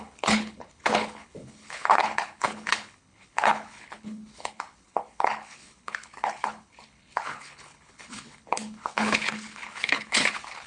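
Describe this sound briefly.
Hands handling silicone pop-it fidget toys and a squishy on a tabletop: a long, irregular run of taps, clicks and soft knocks with crinkly handling noise.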